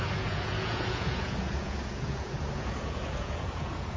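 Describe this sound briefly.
Street ambience: road traffic noise with vehicles passing and people talking nearby.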